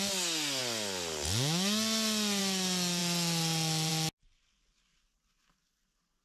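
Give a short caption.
Mikatsu outboard motor running under way with wind and water noise.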